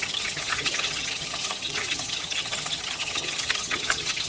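Flour-coated chicken pieces shallow-frying in hot oil in a pan: a steady sizzle full of fine crackling pops.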